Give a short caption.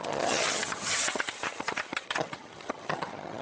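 Fireworks going off: an irregular run of sharp bangs and cracks.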